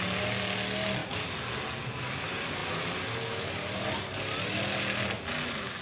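Engines of several demolition derby trucks running and revving together, a loud dense mix whose pitches rise and fall as the drivers work the throttles.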